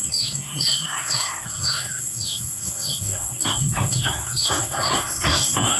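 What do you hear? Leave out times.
Rural outdoor ambience.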